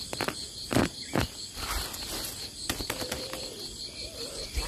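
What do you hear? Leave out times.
Insects chirring steadily in a high, fast-pulsing chorus.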